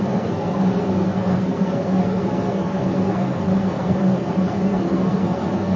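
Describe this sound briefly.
Steady drone of running machinery in a ship's engine room: a strong low hum with even tones stacked above it, unchanging throughout.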